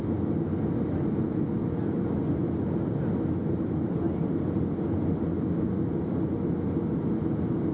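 Steady cabin noise inside an Airbus A320-214 on approach: the low, even drone of its CFM56 turbofan engines mixed with the rush of air over the airframe.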